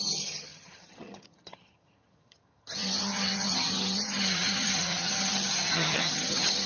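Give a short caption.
Cordless micro polisher spinning its pad on a plastic headlight lens: a steady electric motor hum with a high hiss.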